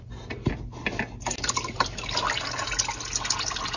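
A few light clicks and scrapes as the oil filter is turned off by hand. About one and a half seconds in, used motor oil begins trickling and dripping steadily into a drain pan under the engine.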